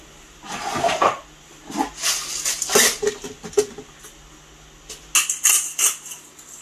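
Kitchen handling noises as seasonings are added to a steel pan of raw chicken feet: scattered rustles and clicks, with one sharp knock about two and a half seconds in, over a steady low hum.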